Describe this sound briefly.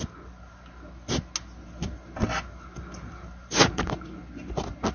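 Sharp clicks and light knocks from metal feeding tongs being handled in a plastic frog enclosure.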